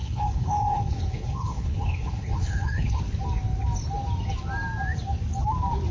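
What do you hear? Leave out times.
Many caged zebra doves (perkutut) cooing at once, their rippling runs of quick repeated notes overlapping in a steady chorus. Thin higher chirps come through now and then, over a steady low rumble.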